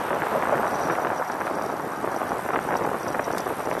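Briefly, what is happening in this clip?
Bicycle tyres rolling over a bumpy wooden plank boardwalk, a steady clatter made up of many small rapid knocks.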